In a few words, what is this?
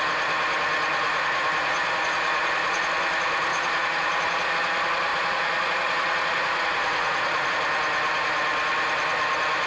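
milling machine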